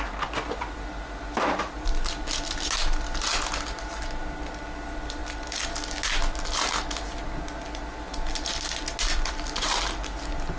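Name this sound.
foil wrapper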